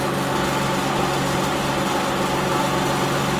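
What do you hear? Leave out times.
A steady, unchanging low machine hum made of several fixed tones, with a faint hiss above it.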